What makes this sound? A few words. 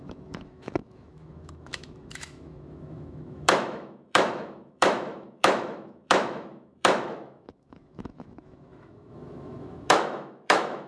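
pistol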